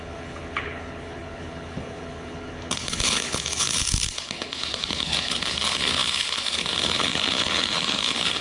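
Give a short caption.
Arc welding a new hook onto a steel excavator bucket: a steady machine hum.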